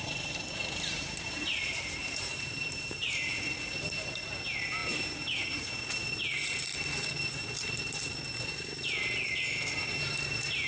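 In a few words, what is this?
animal call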